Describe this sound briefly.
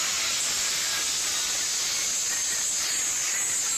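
Steady, loud hiss with no clear tones or beat.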